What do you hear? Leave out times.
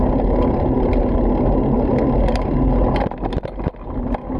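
Mountain bike rolling over a rough dirt trail, heard from a camera mounted on the bike: a steady rumble of tyres on dirt, broken by frequent knocks and rattles as the bike jolts over bumps.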